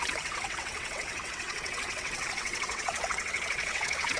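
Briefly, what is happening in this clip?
Thin stream of water from a miniature pump's hose trickling and splashing onto sand-covered toy vehicles, steady throughout with small droplet ticks.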